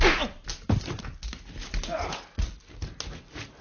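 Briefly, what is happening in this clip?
A rapid, irregular series of thumps and knocks.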